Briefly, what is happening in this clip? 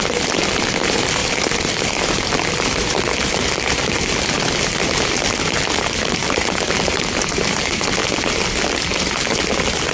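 Steady rain, an even hiss dotted with many small individual drop hits.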